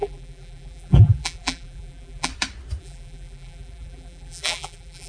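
Plastic jar and base of a Sunbeam FitBlend rechargeable portable blender being handled, not running: a thump about a second in, a few light clicks, and a sharper click about four and a half seconds in.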